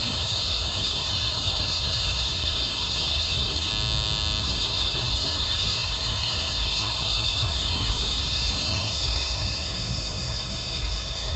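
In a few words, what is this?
tattoo machine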